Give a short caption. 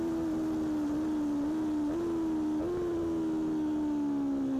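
Aprilia Tuono V4 1100's V4 engine running at speed on track, heard from a fairing-mounted mic that distorts it a little.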